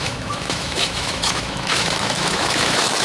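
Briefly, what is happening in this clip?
Dry leaf litter and twigs rustling and crackling as hands work on the forest floor, with scattered sharp snaps.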